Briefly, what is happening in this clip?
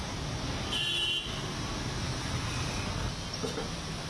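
Street traffic rumbling steadily.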